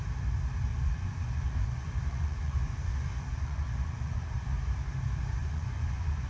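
Steady low rumble of water rushing across an indoor artificial wave ride, a constant pumped flow with a fainter hiss of spray above it.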